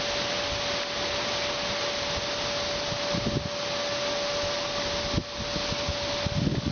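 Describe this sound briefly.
Strong gusty wind buffeting the microphone, with leaves rustling in the trees.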